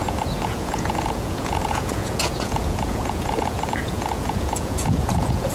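Mute swan feeding at close range among broken ice, its bill dabbling and working in the water in a run of quick irregular clicks and slurps. A louder low rumble comes a little after five seconds.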